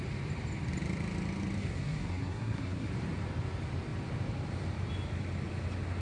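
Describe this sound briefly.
City street traffic.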